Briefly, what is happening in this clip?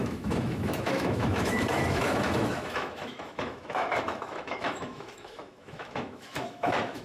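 Knocks, thumps and scraping of stage props being handled as a group rummages for something, with footsteps on the wooden stage.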